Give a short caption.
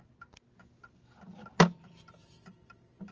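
Franz Hermle Art Deco mantel clock's key-wound mechanical movement ticking steadily and evenly.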